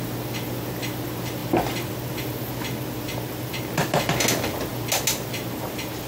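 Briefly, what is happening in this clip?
Kitten-heel shoes clicking and knocking on a tile floor as the heels step into and press down on pineapple cakes.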